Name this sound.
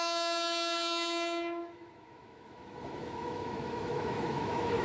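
train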